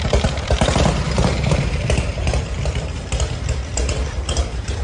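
Harley-Davidson V-twin motorcycle engine idling with an uneven, loping rumble.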